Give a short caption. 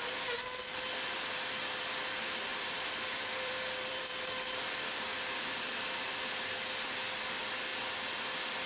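CNC router spindle running while its cutter mills a 2 mm aluminium composite (Dibond) panel: a steady high whine and hiss.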